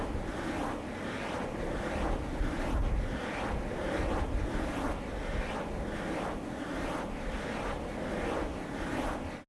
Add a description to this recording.
These wind power plants are of the first ones built in our country (1994), I recorded there in 1995, about their present (2012) technical condition I have no idea.